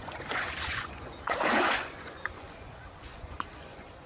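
Shallow water splashing where a grass carp has just been released, with the loudest, fuller splash about one and a half seconds in.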